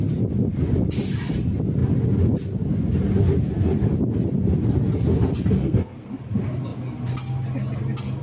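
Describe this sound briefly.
MEMU electric train running on the track: wheels rumbling and clacking over rail joints.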